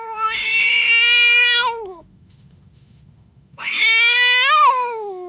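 Cat giving two long, drawn-out yowling meows about a second and a half apart. The first holds a steady pitch and then drops away. The second rises, peaks and slides down.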